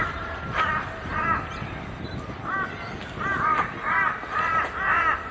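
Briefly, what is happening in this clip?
A crow cawing.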